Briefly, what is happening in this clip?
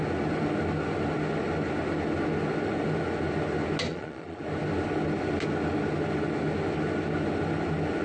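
Steady hum of an electric appliance motor with several even tones.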